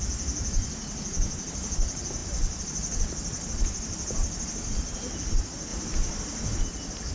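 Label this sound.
insects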